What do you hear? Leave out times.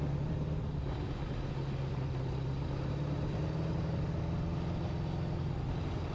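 Honda CB750 Four's air-cooled inline-four engine running through its exhaust. It idles with throttle blips that rise and fall in pitch.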